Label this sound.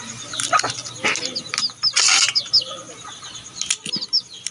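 snail shells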